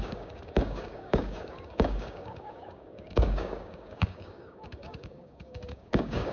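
A fireworks battery firing shot after shot, each a sharp bang. The bangs come about every half second at first, then thin out to a few spaced bangs, with a short lull before a final one near the end.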